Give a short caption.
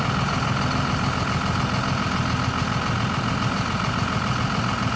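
The 1999 Ford F800's Cummins ISB 5.9-litre six-cylinder turbo diesel idles steadily while the hydraulic hoist lowers the flatbed dump body. A steady high-pitched whine runs over the engine note.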